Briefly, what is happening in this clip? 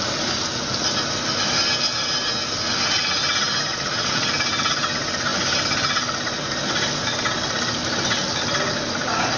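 Crankshaft grinding machine grinding a connecting-rod journal under coolant.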